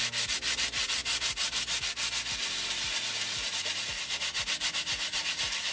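Soft-bristled scrubbing brush scrubbing a damp, soapy leather car seat in quick repeated strokes, a steady scratchy rubbing of bristles on leather several times a second.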